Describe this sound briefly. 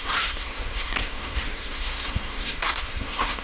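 Hand-twisted salt grinder worked in a series of irregular crunching twists, the mechanism sticking after jamming. A steady sizzle of mushrooms frying in butter runs underneath.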